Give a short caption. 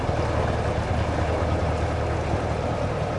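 Canal narrowboat's diesel engine running steadily at low speed.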